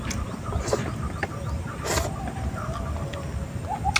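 Scattered sharp clicks and cracks of land crab shell being broken and eaten, the loudest crack about two seconds in. Near the end a bird starts calling in a quick run of repeated short notes, about four a second.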